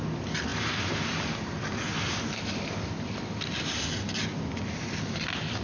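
Paper pages of a softcover photobook being turned and handled: a few soft rustles and brushes, the sharpest about five seconds in.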